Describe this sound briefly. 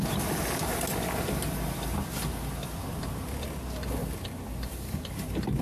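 Car engine running low and steady, heard from inside the cabin as the car creeps along a cobblestone street.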